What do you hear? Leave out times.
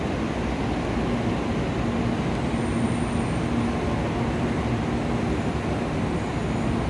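Steady rush and hum of a stationary N700-series Shinkansen's onboard equipment at the platform, with a low tone that swells and fades now and then.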